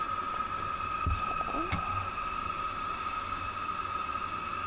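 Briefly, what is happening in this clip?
Butter sizzling in a hot nonstick frying pan on a gas camp stove.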